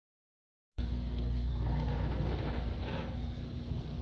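Steady low rumble and hum of the air in a large indoor exhibit hall. It cuts in suddenly about a second in, after dead silence.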